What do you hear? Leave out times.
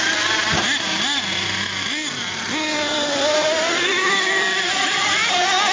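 Small two-stroke nitro engines of radio-controlled monster trucks revving up and down, several high whines overlapping and rising and falling.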